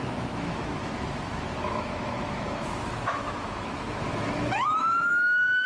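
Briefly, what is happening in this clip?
Steady rumble of engines and road traffic for most of the stretch.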